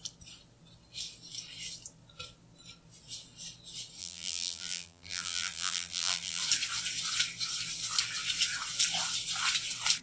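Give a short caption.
Silicone spatula stirring brown sugar with melted butter and milk in a glass bowl: gritty scraping of sugar against the glass.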